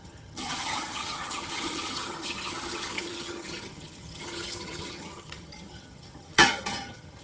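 Warm pickling syrup poured from a stainless steel stockpot into a large glass jar of pickles, a steady splashing trickle lasting about six seconds. Near the end the metal pot is set down with two loud knocks.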